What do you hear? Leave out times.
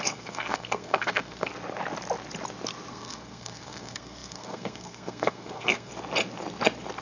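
Biting into and chewing a rice ball wrapped in nori seaweed close to a clip-on microphone: the sheet crackles and crunches irregularly between moist chewing sounds.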